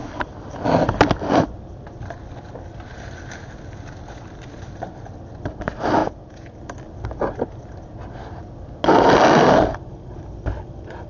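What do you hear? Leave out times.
Onions being handled in a plastic mesh produce bag: irregular rustling and scraping of the netting with a few sharp knocks as onions are moved on the countertop.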